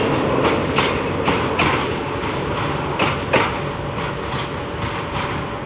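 Container freight train's wagons rolling past, wheels clacking over the rail joints about two to three times a second over a steady rumble, growing quieter as the train draws away. A faint steady whine joins in during the second half.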